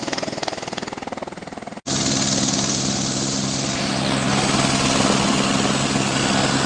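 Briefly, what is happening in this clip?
Helicopters running on the ground with their rotors turning, a loud steady engine and rotor noise.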